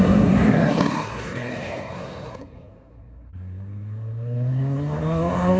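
A black C7 Corvette's V8 accelerating away, its note rising in pitch for a few seconds, then a sudden break. After it, a second-generation Toyota MR2 accelerates past, its engine note climbing again.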